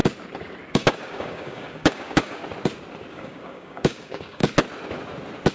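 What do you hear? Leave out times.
Total FX 'Caged Tiger Unleashed' firework barrage cake firing.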